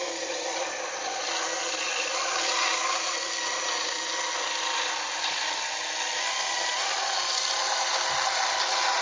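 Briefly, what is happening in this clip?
Small electric motor of an H0f narrow-gauge model diesel locomotive running with a steady whir, its wheels and those of the loaded log wagons rolling and rubbing along the track.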